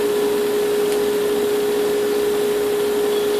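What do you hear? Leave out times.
A steady electrical or mechanical hum on one unchanging pitch.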